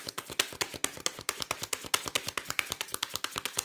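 A deck of fortune-telling cards being shuffled by hand: a quick, continuous run of crisp card flicks and slaps, about ten a second.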